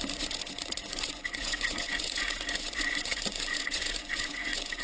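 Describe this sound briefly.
Mountain bike riding over a rough trail strewn with branches: a continuous loud metallic rattle of chain and frame, with tyres crackling over twigs.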